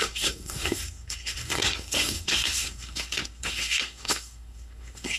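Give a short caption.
Paper pages of a small handmade booklet being turned and handled by hand.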